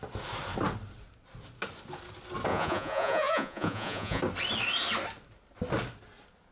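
A heavy steel tool cart being tilted and shifted in its packaging: styrofoam packing blocks rubbing, scraping and squeaking against the cabinet and box, with a few knocks. The squeaking and rubbing are loudest from about two to five seconds in.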